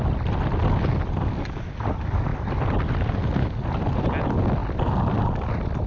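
Wind buffeting the microphone of a downhill skier's action camera, a loud steady rumbling rush, with skis hissing over packed, groomed snow.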